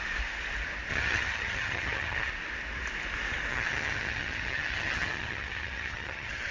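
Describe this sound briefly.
Whitewater rapids rushing around a kayak.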